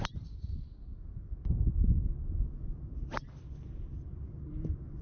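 Two sharp cracks of a golf club striking a ball off the range mat, about three seconds apart, each followed by a brief hiss.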